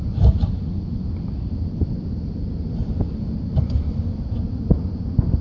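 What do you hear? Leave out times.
Steady low outdoor background rumble, with a few faint clicks and knocks scattered through it.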